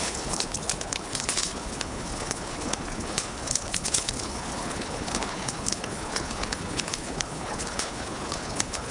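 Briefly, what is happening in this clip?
Wood campfire crackling and popping.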